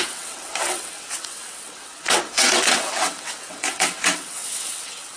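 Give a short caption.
Cloud slime being pressed and stretched by hand, giving a series of short, irregular squishing bursts.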